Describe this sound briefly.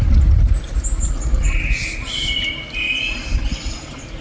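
Wind gusting against the microphone in an uneven low rumble, with wild birds singing over it.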